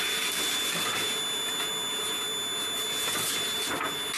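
Large paper schematic sheets rustling as they are lifted and moved, with a few short light clicks and taps spread through, the sharpest near the end. A faint steady high-pitched tone runs underneath.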